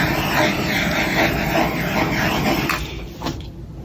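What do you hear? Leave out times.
Handheld butane torch burning with a steady hiss as it is played over wet acrylic paint.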